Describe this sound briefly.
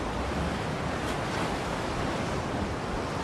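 Steady rush of rushing water, like a river running through rapids.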